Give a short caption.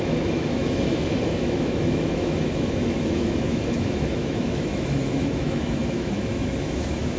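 Irish Rail Class 22000 Intercity Railcar, a diesel multiple unit, moving slowly out along the platform: a steady diesel engine drone with the low rumble of the train.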